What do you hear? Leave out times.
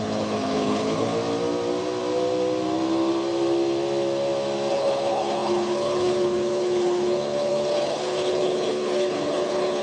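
Gasoline engine of an open-class 4x4 pulling truck at high revs under full load, dragging a weight-transfer sled.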